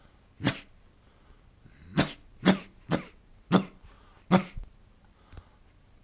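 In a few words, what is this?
human voice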